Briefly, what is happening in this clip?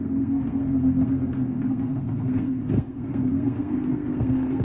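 Yamaha RD 135 single-cylinder two-stroke engine, home-converted to crankcase reed induction with an enlarged bore, running on its first start-up through an expansion-chamber exhaust.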